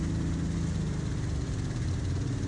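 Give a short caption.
Kawasaki Brute Force 750 ATV's V-twin engine running under load through mud, its pitch rising and falling as the throttle opens and closes.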